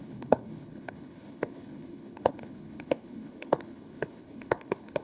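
Stylus tapping and clicking on a tablet screen during handwriting: about a dozen faint, sharp clicks at irregular intervals.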